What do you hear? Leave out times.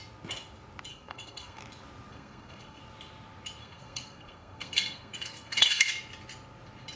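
Stainless steel rotary grater being handled and taken apart.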